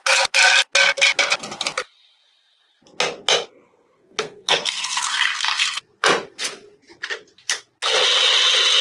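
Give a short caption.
A knife chops papaya on a wooden cutting board in a run of short, sharp strokes.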